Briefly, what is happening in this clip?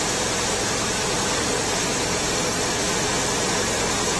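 Homemade bandsaw mill's small gasoline engine running steadily under load, with the band blade sawing a slab off a black walnut log.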